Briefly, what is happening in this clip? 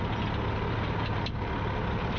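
Heavy diesel truck engine idling steadily close by, with a few sharp metal clinks of a heavy chain being hooked to the truck's front tow point.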